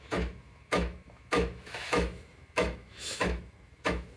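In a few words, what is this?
espresso machine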